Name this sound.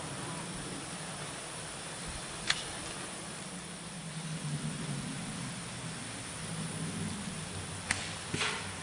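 ambience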